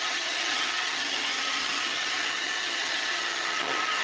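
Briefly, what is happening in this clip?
iRobot Roomba 520 robot vacuum running on a parquet floor: the steady whirring hiss of its vacuum motor and brushes with a faint high whine, broken by a few sharp knocks.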